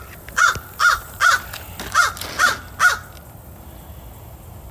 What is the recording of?
Soundscapes > Nature
Crow crowing in a nearby tree in South Carolina. Recorded with an iPhone 16 Pro.
crow, field-recorded, crowing